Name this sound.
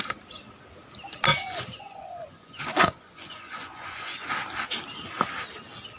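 crack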